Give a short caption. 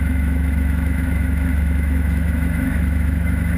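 Motorcycle riding at steady highway speed: the engine runs evenly under a loud rush of wind on a low-mounted action camera.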